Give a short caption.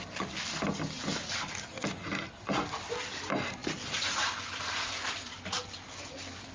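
Fresh banana leaf rustling and crackling as it is folded and creased by hand into a parcel, with scattered sharp clicks and taps.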